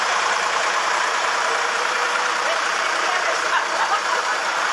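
Tractor engine running steadily, with voices mixed in.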